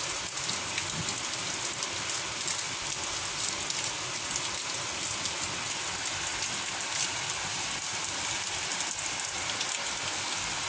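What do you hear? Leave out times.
Heavy, steady rain falling on a lawn, garden plants and a wet patio, a dense hiss with the patter of individual drops close by.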